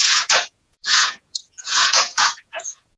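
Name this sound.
plastic strip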